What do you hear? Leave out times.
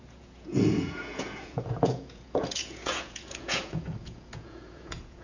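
Steel locking pliers handled and clamped onto a screw set in a plastic chainsaw handle-mount plug, to pull the plug out: an irregular run of metallic clicks, clinks and short scrapes.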